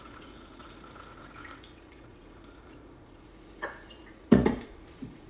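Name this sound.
pouring water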